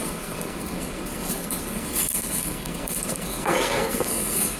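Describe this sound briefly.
Jute twine being wound around an upside-down ceramic bowl: faint rustling and scraping of the twine against the glazed bowl and fingers, with a few light clicks.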